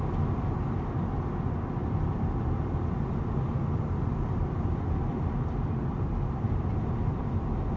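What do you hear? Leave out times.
Steady low rumble of a car driving along: engine and tyre noise on the road.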